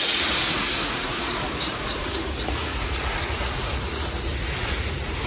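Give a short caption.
Dry rice grains pouring from a plastic bag into a metal storage container.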